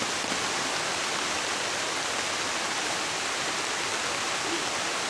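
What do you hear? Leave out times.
Steady rain falling onto the surface of a shallow stream: an even hiss of many drops striking the water, with the odd single drop standing out.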